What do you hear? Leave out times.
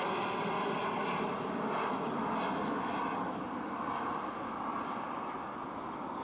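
Frontier Airlines Airbus A320's jet engines at climb power after takeoff, a steady rushing roar that slowly fades as the airliner climbs away.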